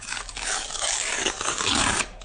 Slow Ripping Of Some Paper 3
Slow ripping sound of some paper.
tear, paper, tearing, ripping, slow, rip